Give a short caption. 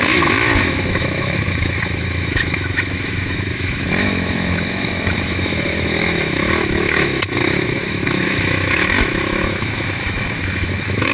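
Racing quad (ATV) engine running hard, revs rising and falling as it is ridden along a rough wooded trail, heard from the machine itself, with clattering and scraping from the bumps.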